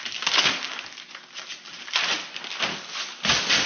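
Plastic wrap and foam packaging rustling and crinkling in irregular bursts as the wrapped pane of glass is handled and lifted out of its crate.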